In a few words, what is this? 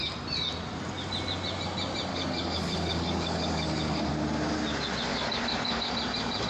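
locomotive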